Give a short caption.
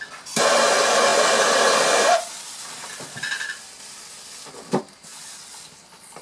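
Handheld gas torch.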